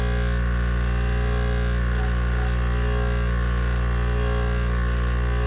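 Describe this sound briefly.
Bench grinder switched on.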